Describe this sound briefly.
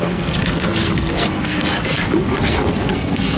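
Even rushing outdoor noise of wind and lapping water at the waterside, with scattered small clicks and knocks.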